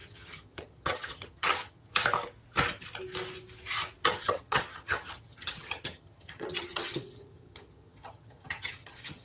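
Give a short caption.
A deck of tarot cards shuffled by hand.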